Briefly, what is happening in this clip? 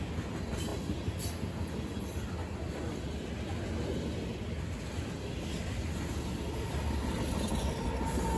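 Freight train of loaded ethanol tank cars rolling past close by: a continuous heavy wheel rumble and rail clatter.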